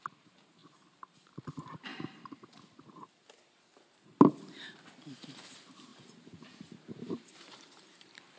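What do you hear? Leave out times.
Handling noises at a lectern microphone as a book is picked up and opened: faint rustles and soft knocks.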